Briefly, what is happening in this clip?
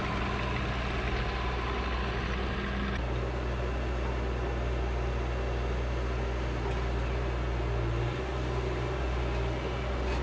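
Bobcat T595 compact track loader's diesel engine running steadily.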